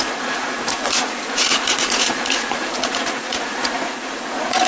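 Scattered light clicks and taps from handling a small circuit board and a metal test probe, the probe tip touching the board, over a faint steady hum.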